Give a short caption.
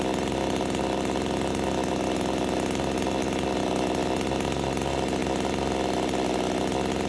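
Supmix 62 cc two-stroke chainsaw running steadily at idle, loud, with the idle set a bit high.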